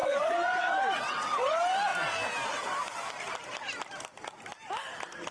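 Loud laughter and shrieking with long rising-and-falling cries as a woman falls off a paddleboard into the sea, then splashing water and a run of sharp knocks and clatters in the last two seconds.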